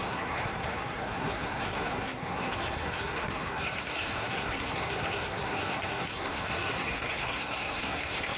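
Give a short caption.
Steady rushing, hissing kitchen noise from cooking at a gas stove. Its character changes abruptly a few times.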